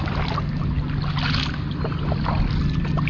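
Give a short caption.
Kayak paddling: irregular splashes, drips and knocks of the paddle and water against the hull over a low rumble of water and wind.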